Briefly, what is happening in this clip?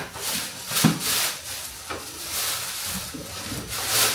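A tall box and its packing being handled and tipped: rustling with scattered knocks.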